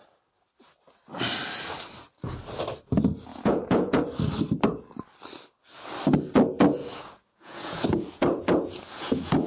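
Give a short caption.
Mallet tapping on a block of wood to drive a piece of rigid PIR insulation board snugly between timber rafters.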